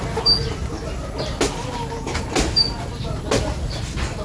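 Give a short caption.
Chicken clucking.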